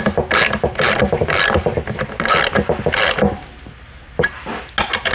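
Socket ratchet clicking in quick runs as it is swung back and forth, driving a threaded insert into a wooden board on a hex cap screw. About two-thirds of the way through, the clicking thins to a few scattered clicks.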